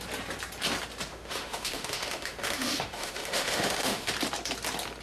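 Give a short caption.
Plastic bag of dry egg noodles crinkling as it is handled and opened.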